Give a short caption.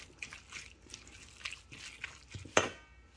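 Spatula stirring and scraping a moist mix of chopped onion and ginger around a stainless steel bowl, a run of irregular scrapes and clicks.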